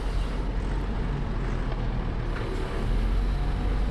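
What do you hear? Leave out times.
Heavy diesel engine of a Caterpillar wheel loader running steadily with a deep hum.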